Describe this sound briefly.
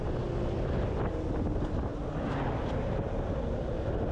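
Motorcycle under way.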